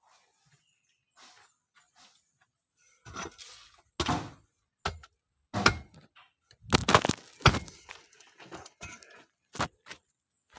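A long-handled digging tool chopping into and scraping packed earth: a run of dull thuds with rough scrapes, the heaviest a cluster about two thirds of the way through.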